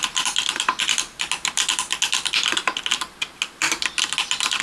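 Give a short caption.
Steady fast typing on an Octagon V3 mechanical keyboard with stock, unlubricated Everglide Amber Orange 58 g linear switches in an aluminium plate, under GMK keycaps: a rapid stream of keystroke clacks broken by a few short pauses.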